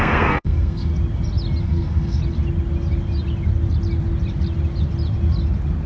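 Under a second of dense traffic-like street noise cuts off abruptly. Outdoor ambience follows: a low steady rumble with a faint steady hum, over which small birds chirp in short falling chirps, a few each second.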